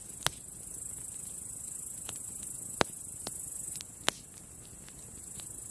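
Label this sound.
grasshopper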